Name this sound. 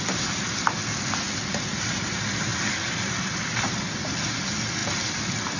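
frying food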